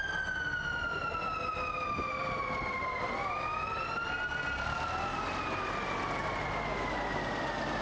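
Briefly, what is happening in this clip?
A siren wailing.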